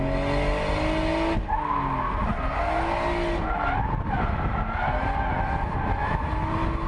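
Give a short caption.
Nissan Skyline R32 GTS-4 engine revving hard through a drift, heard from inside the cabin, with tyres squealing as the car slides. The engine pitch swings up and down with the throttle early on.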